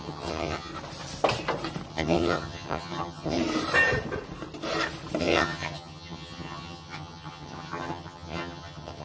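A spoon scraping and knocking against the inside of a grinding pot as ground crayfish paste is scraped out, in a run of irregular clinks and scrapes.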